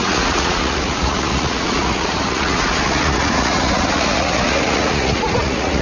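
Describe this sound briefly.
Small waves washing up and running back over the sand, with wind rumbling on the microphone.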